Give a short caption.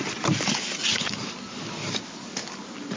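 Paper cards and a candy package being handled: scattered rustles and small clicks.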